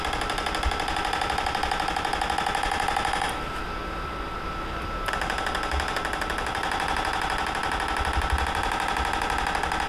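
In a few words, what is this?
adjusting instrument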